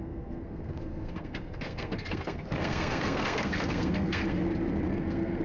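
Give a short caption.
Steady vehicle engine drone and road noise as heard from inside a moving cab.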